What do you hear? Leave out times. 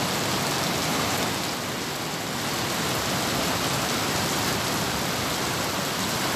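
Heavy rain pouring down steadily, an even, dense hiss.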